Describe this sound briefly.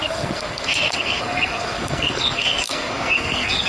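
Birds chirping and calling throughout, with scattered sharp clicks and rustles from a cast net being handled.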